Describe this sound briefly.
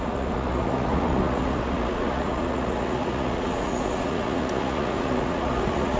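British Rail Class 66 diesel locomotive approaching at the head of a container freight train: its two-stroke V12 engine drones steadily, mixed with wheel and rail noise from the wagons.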